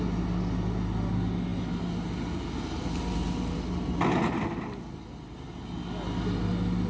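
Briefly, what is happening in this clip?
Hidromek HMK 230LC crawler excavator's diesel engine running steadily with a low hum while it digs.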